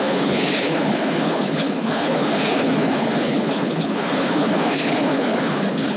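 Concept2 indoor rower's air flywheel whirring steadily, with a surge of rushing air about every two seconds as each drive stroke spins it up again.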